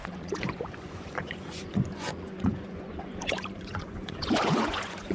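Scattered knocks and handling noises on a fishing boat over a steady low hum, with a short, louder burst of noise about four and a half seconds in.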